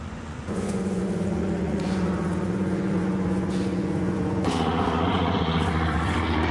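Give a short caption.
A motor engine running steadily at one pitch.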